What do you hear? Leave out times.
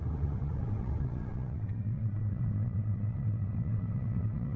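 Airbus A350 cabin noise heard from a window seat by the wing: the steady low rumble of the Rolls-Royce Trent XWB engines and airflow.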